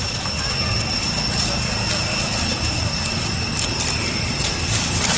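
Dry fallen leaves crackling and rustling under macaques as they move and scuffle, with a louder burst of crackling about five seconds in, over a steady high-pitched whine.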